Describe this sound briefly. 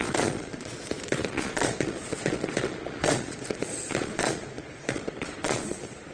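Fireworks going off.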